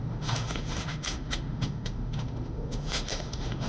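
A deck of cards being shuffled by hand: faint, scattered clicks and snaps of cards against each other, the sharpest about a second in and a little past three seconds.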